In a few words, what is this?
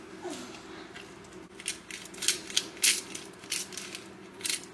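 spice grinder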